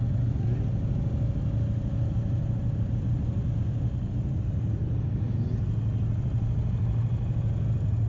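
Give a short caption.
Polaris Magnum 325 ATV's single-cylinder four-stroke engine idling steadily close by.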